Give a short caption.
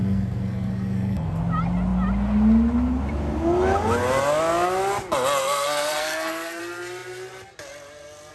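Lamborghini Aventador's V12 pulling away under hard acceleration.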